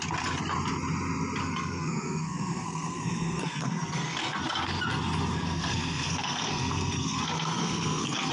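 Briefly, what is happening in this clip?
JCB backhoe loader's diesel engine running steadily, with repeated sharp clanks and knocks as the backhoe bucket and arm scrape and strike the ground.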